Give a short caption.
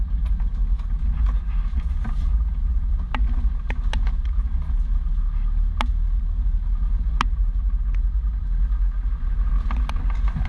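Off-road vehicle driving along a rough dirt track: a steady low engine and drivetrain rumble, with frequent short knocks and rattles as it goes over bumps.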